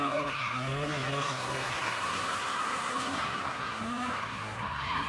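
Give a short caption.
BMW E36 coupe's straight-six engine revving up and down over and over as the car drifts in circles, with the rear tyres squealing and scrubbing throughout.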